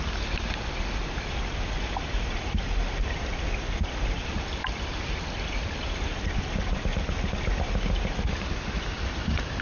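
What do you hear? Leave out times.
Swimming-pool water sloshing and dripping around a camera held at the surface, over a low rumble, with scattered small splashes and drops.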